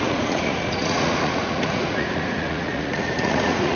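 Badminton rally: several sharp clicks of rackets striking a shuttlecock, roughly one every second, over steady background noise of a large indoor hall.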